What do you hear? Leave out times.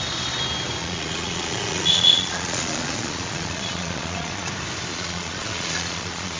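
Steady street traffic noise, with vehicle engines running.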